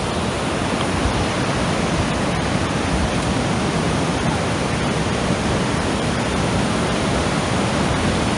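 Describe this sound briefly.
A river rushing over rapids below a footbridge: a steady, even wash of water noise.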